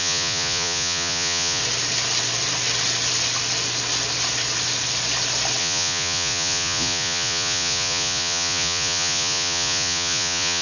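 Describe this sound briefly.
Battered chicken wings deep-frying in a wok of hot oil: a steady, dense sizzle of bubbling oil.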